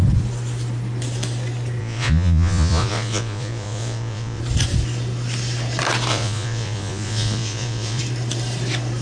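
Paper pages of a spiral-bound sketchbook being handled and turned: scattered rustles and soft clicks, a few with a low thud, over a steady low hum.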